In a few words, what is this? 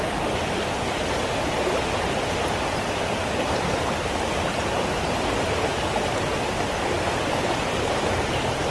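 songbird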